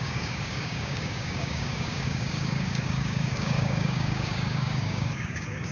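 Low, steady rumble of a distant motor vehicle engine, swelling about halfway through and easing off again.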